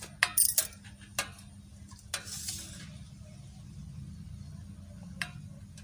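A stainless steel pot clinking sharply several times as it is handled in the first second and a half, then a short splash as the fish-rinse water is tipped out of it, and one more light clink near the end.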